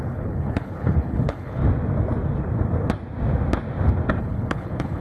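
Aerial firework shells bursting in a dense barrage: a continuous low rumble of booms, broken by about nine sharp cracks at uneven intervals.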